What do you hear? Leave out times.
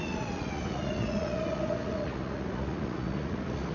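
R188 subway train's electric propulsion whine falling in pitch as the train brakes to a stop alongside the platform, over the low rumble of the cars.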